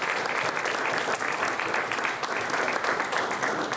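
Audience applauding, many hands clapping steadily, beginning to die away at the very end.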